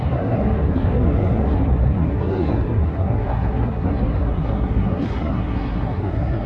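Outdoor background sound: a steady low rumble with a few faint, short high chirps.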